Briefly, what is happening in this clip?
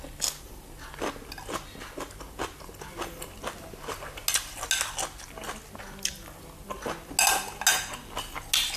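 A person chewing a mouthful of crisp lettuce wrapped around boiled pork intestines.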